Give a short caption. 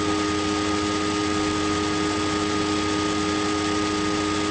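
Steady hiss with a constant hum and a few steady whining tones, unchanging throughout; no other sound stands out.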